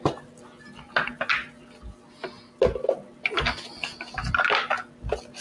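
A deck of oracle cards and its box being handled and shuffled by hand: a series of taps and clicks of cards and box against each other and the table, with short rustles of cards sliding, the busiest stretch a little after the middle.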